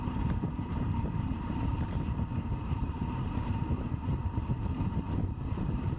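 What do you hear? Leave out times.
Wind buffeting the microphone of a bicycle-mounted camera on a fast downhill run, over the hiss and rumble of the tyres on asphalt.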